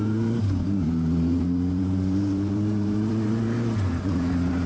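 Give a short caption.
A road vehicle's engine accelerating through the gears.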